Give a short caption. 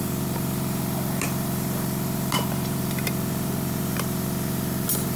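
Press-on lids of small metal paint tins being prised open with a flat metal tool.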